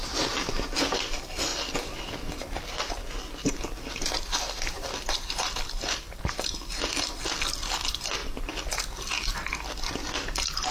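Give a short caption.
Biting and chewing a slab of frozen passion fruit ice, pulp and seeds frozen solid: a dense run of sharp crunches and cracks as the ice breaks between the teeth.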